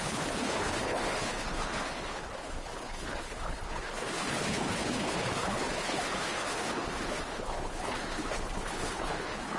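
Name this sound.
ocean waves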